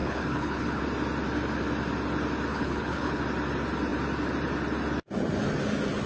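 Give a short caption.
Heavy diesel engine of a telescopic mobile crane running steadily while it hoists a precast concrete bridge girder.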